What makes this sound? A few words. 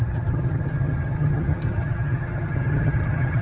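thunder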